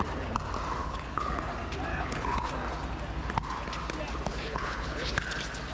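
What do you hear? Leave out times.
Pickleball rally.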